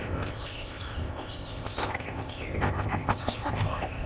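Chickens clucking: a quick run of short clucks in the second half.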